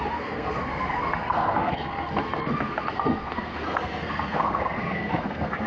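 Shallow, rocky creek water gurgling and bubbling at the waterline, with a wavering burbling tone and scattered small clicks and splashes.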